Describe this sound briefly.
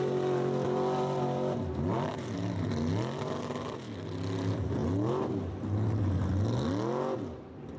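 A Chevy mega truck's engine is revved hard again and again as it drives through mud, its pitch climbing and falling with each burst of throttle.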